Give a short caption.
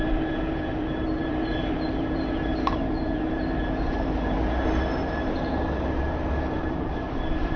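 Class 66-hauled freight train running past.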